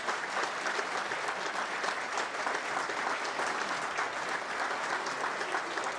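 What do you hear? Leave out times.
Audience applauding steadily, with dense clapping from many hands.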